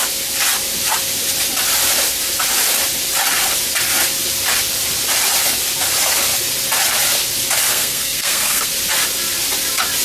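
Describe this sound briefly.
Trowel scraping and slapping through wet cement mortar as it is spread and levelled over a floor, in many irregular short strokes.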